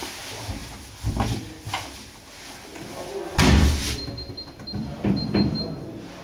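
A Beko front-loading washing machine's door is pushed shut with a loud thud about halfway through, after a few lighter knocks. Then the control panel gives a series of short high beeps as its buttons are pressed to set the programme.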